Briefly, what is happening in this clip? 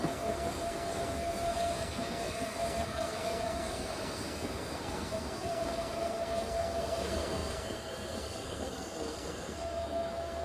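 Carriages of a vintage steam train rolling along a mountain track, heard from aboard, with a steady rumble of wheels and running gear.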